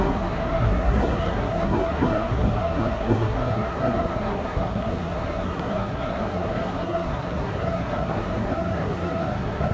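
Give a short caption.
Berlin U-Bahn G1/1E train heard from inside the car while running, with a rumble of wheels on the track.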